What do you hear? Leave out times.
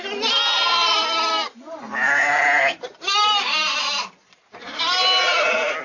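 A young sheep, a hogget, bleating over and over.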